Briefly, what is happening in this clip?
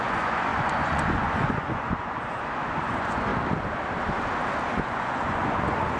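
Steady rush of multi-lane highway traffic, the tyres and engines of cars and a truck passing continuously.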